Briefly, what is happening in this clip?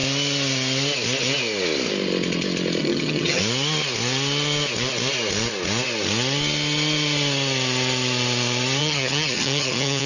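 Stihl MS 660 two-stroke chainsaw cutting into a rain tree trunk. The engine's pitch repeatedly sags under load as the chain bites and climbs again as it frees up.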